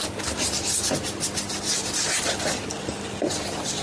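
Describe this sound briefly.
Paintbrush bristles stroking paint onto a window sill, a soft scratching rub repeated stroke after stroke.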